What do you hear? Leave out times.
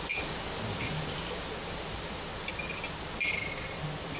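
A metal spoon clinking against a drinking glass several times, two of the clinks louder and ringing briefly.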